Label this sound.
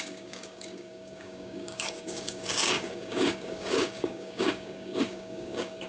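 chewing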